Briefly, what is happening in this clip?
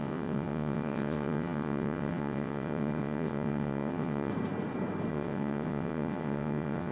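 Cabin noise of an E3-series shinkansen train rolling slowly into a station platform: a steady low rumble with thin, steady whining tones over it and a few short clicks.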